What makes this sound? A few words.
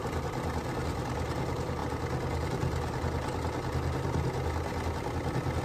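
sewing machine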